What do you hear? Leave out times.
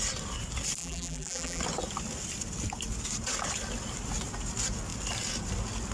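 Lumps of dry red dirt crumbling in hands over a basin of water: irregular soft crackles of breaking soil and falling grains, mixed with sloshing and splashing as the hands work the mud into the water.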